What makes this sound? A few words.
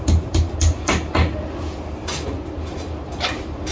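hand tools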